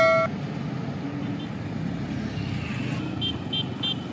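Road traffic passing: motorcycles and other vehicles giving a steady hum of engines and tyres. It opens with the tail of a bright chime that cuts off half a second in, and near the end come three short high chirps.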